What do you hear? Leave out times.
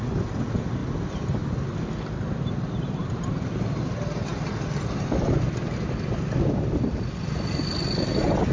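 Steady vehicle and road noise with a low rumble, heard from a vehicle moving along a city road.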